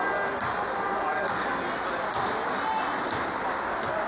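Players and spectators shouting and calling across an outdoor football pitch, with a few short sharp knocks spread through the moment.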